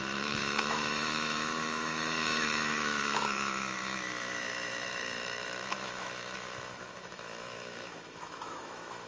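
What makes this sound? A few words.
dirt bike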